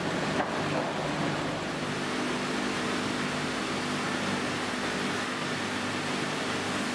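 Sawmill line machinery running steadily: a constant mechanical hum and hiss from motors and roller conveyors, with one short knock about half a second in.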